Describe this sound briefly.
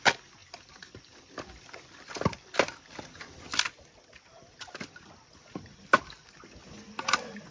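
Split firewood pieces knocking against each other as they are picked up from a pile and stacked into an armload: about nine sharp wooden clunks at irregular intervals.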